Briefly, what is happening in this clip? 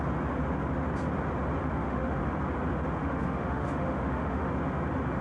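Airliner cabin noise in flight: the steady roar of engines and airflow over the fuselage, with a faint steady whine above it.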